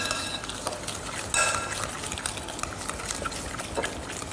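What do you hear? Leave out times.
A metal utensil hand-beating eggs into sugar and olive oil in a glass bowl, with irregular clinks against the glass that ring briefly.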